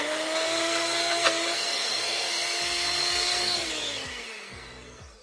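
Electric mixer grinder running at full speed, blending soft fresh paneer into a smooth paste, with a steady high motor whine. About four seconds in it is switched off and the whine falls in pitch and fades as the motor spins down.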